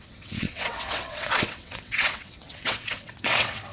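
Footsteps through dry fallen leaves and undergrowth: a run of about six or seven uneven steps, some louder than others.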